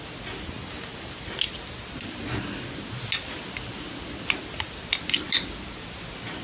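Light, sharp clicks and taps from watercolour painting tools being handled off to the side, about eight of them, most closely spaced a little after the middle, over an otherwise quiet room.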